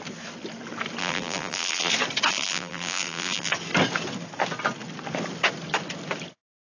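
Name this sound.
water splashing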